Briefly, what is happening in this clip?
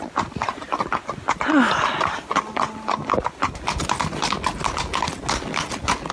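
Hooves of several horses clip-clopping at a walk on a paved country road, including a pack horse loaded with saddlebags.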